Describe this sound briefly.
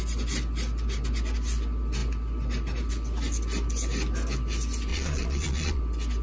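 Sharpie marker scratching across drawing paper in short, irregular strokes while eyes are sketched, over a steady low hum.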